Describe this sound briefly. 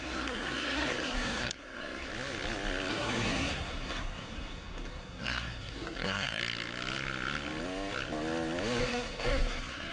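Suzuki RMX 250 two-stroke single-cylinder dirt bike engine, revving up and down over and over as the throttle is worked.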